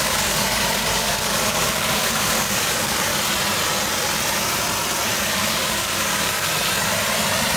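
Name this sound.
foam sprayer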